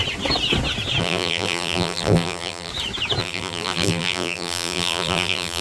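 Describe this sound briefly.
Chickens and young chicks peeping and clucking throughout, with a hammer striking wood: a few single blows early on.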